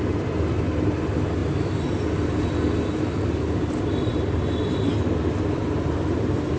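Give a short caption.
Steady low background rumble with a faint hum.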